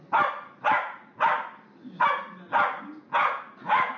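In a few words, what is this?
dog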